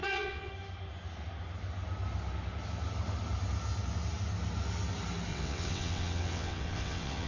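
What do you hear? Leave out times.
Renfe locomotive-hauled passenger train passing close.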